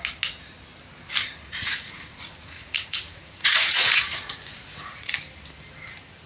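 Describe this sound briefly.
Handling noises: scattered sharp clicks and short crinkling, scraping rustles.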